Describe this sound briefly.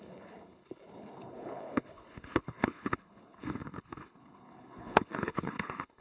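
Scuba diver breathing through a regulator underwater.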